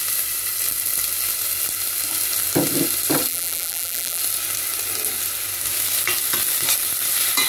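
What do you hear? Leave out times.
Minced garlic sizzling in hot oil in a stainless steel pot.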